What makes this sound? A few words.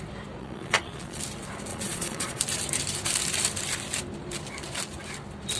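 plastic packet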